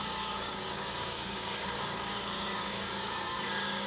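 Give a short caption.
Lucas Mill portable sawmill's petrol engine running its circular blade.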